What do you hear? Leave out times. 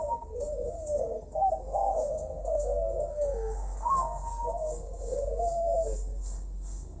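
Several caged doves cooing in repeated phrases.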